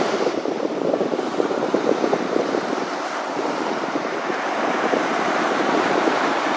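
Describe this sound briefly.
Ocean surf washing in steadily, with wind on the microphone.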